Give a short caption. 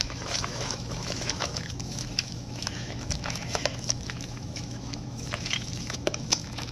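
Hands kneading and squeezing sticky slime in a glass bowl.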